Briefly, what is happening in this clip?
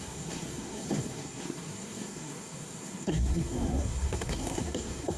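Long-poled steel harvesting chisel jabbed into the fibrous base of an oil palm's fronds and fruit-bunch stalk.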